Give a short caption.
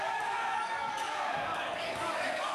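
Basketball bouncing and players' footfalls on a gym court during live play, with indistinct voices of players and spectators echoing in the large hall.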